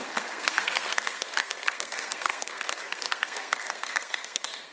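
Audience applauding: many hands clapping densely, thinning out and dying away near the end.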